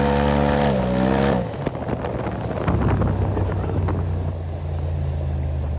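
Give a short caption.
Turbocharged twin-cylinder engine of a Polaris RZR XP4 Turbo, breathing through an aftermarket RJWC APX/AL exhaust on a freshly flashed Stage 3 tune.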